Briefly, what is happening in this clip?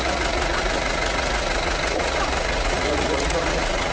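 Vehicle engine running steadily at low revs, heard from inside the vehicle, with a deep, even rumble.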